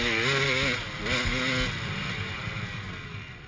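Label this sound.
dirt bike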